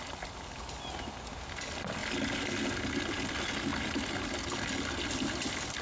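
Coke draining out of an upturned bottle swirled into a vortex, a steady pouring stream that fades out about six seconds in. A single sharp click about two seconds in.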